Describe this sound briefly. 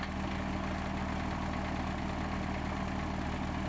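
Small Yanmar 18-horsepower diesel tractor engine throttled up and running under load as it pulls against a stuck pickup.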